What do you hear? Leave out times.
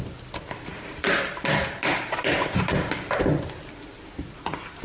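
Sourdough dough being stretched and folded by hand in a plastic mixing bowl, with the lid handled: irregular clusters of short knocks and thunks as the bowl and its lid bump and shift on the counter, mixed with the soft slap of the wet dough.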